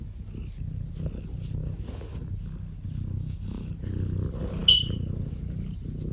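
Tabby cat purring steadily while being stroked, a continuous pulsing low rumble close to the microphone. A brief high-pitched squeak about four and a half seconds in.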